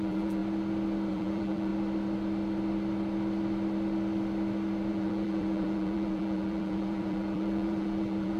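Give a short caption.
Hot air rework station blowing.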